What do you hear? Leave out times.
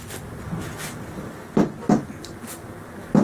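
Handling noise from a disassembled Crosman 760 pellet rifle.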